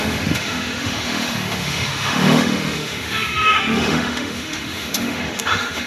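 Road traffic going by, with a short vehicle horn toot about three seconds in.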